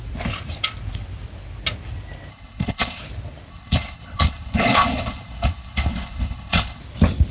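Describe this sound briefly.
Irregular light knocks and clicks, about ten spread unevenly over a low steady hum.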